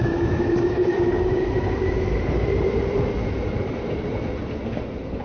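Seibu 2000 series electric train running, with a low rumble and a whine that rises slowly in pitch. The sound fades gradually through the second half.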